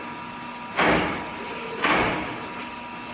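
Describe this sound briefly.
Pneumatic radiator tank crimping machine working over a steady machine hum.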